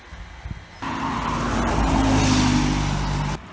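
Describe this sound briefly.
Clips of road vehicles cut together.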